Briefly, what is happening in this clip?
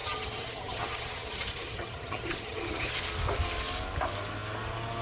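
Leaves and twigs of a fruit tree rustling and crackling as branches are pulled down and small fruit is picked by hand.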